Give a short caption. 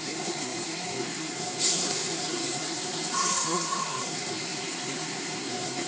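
Automatic tunnel car wash machinery running.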